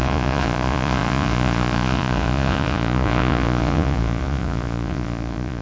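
Motorcycle engine running steadily at road speed, with wind rushing over the microphone. It starts to fade near the end.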